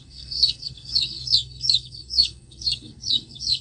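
Chicks peeping off-screen: a rapid, unbroken run of high, falling peeps, several a second.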